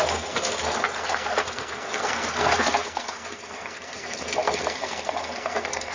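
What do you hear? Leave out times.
A mass of live crabs crawling over one another in a plastic bucket, their shells and legs scraping and clicking against each other and the plastic in a dense, continuous crackle.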